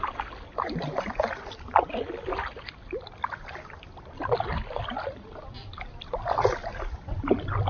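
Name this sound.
kayak paddle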